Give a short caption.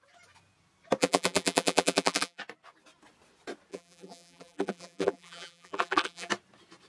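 Cordless impact driver driving screws into pine boards.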